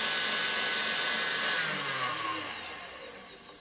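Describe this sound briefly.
KitchenAid Heavy Duty stand mixer running at top speed, its wire whisk beating egg whites into stiff meringue in a steel bowl: a steady high whine.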